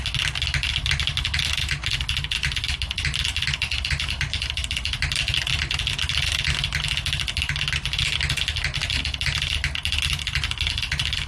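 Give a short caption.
Fast, continuous typing on a Fukuro custom mechanical keyboard with stock Leobog Standard Brown tactile switches, a polycarbonate plate in top mount and GMK keycaps. A few faint clicks come first.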